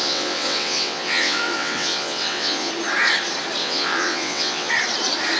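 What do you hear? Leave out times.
Several birds calling outdoors.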